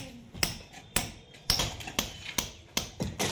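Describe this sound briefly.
Heavy sledgehammer blows on a brick wall being demolished, knocking bricks loose. The strikes come unevenly.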